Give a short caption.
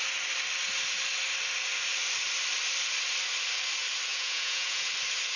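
Electric angle grinder running steadily with an abrasive disc grinding the edge of an aluminium plate knife blank: a steady motor whine under a hissing grind.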